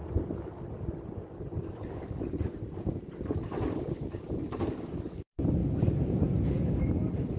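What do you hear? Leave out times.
Berlin U-Bahn train running into an underground station.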